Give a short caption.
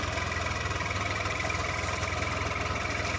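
A tractor engine idling at a steady, unchanging pitch and level, with a strong low hum.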